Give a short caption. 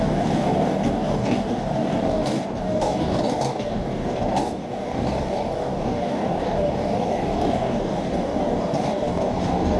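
Kioti compact tractor's diesel engine running steadily under load while mowing: a constant drone with a steady high whine over it and a few faint clicks and knocks.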